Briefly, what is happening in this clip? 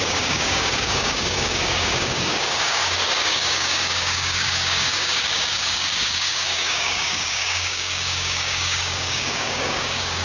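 Car wash high-pressure wand spraying water onto a vehicle.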